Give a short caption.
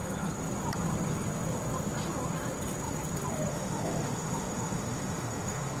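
A steady high-pitched insect trill, like crickets, that keeps on unbroken.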